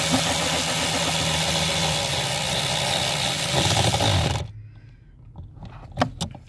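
Cordless power ratchet running in one steady burst of about five seconds, driving down the 7 mm bolt on a brake pedal position sensor, then stopping abruptly. A few light clicks follow near the end.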